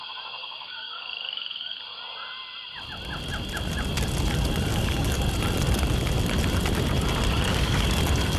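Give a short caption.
Frogs calling over a steady high drone.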